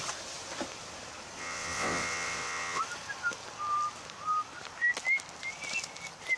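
A run of short whistled notes starting about halfway through, stepping between a lower and a higher pitch, with a few knocks and footstep clicks before them.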